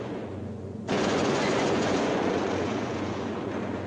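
A sustained burst of machine-gun fire starts suddenly about a second in, over the steady drone of a B-17 bomber's engines, and eases off toward the end.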